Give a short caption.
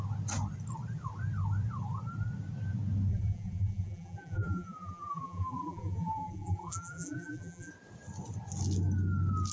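A distant emergency-vehicle siren.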